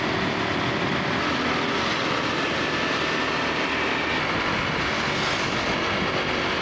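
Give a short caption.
A motor scooter's engine drones steadily under riding wind and road noise, its pitch shifting a few times.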